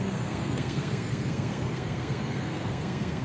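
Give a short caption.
Steady road traffic, mostly motorcycles, passing close by, with a continuous drone of engines.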